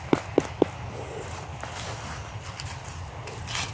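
Three short, sharp knocks in quick succession, about a quarter of a second apart, within the first second, followed by near-quiet outdoor background.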